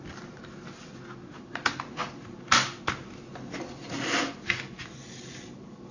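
Plastic CD jewel case being handled and opened: a few sharp plastic clicks, the loudest about two and a half seconds in, then a short scraping rustle.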